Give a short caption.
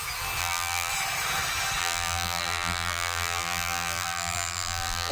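Small electric motors of a Huina radio-controlled excavator whining steadily as it swings and works the boom and bucket.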